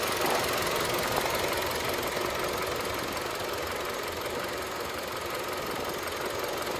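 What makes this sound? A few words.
car engine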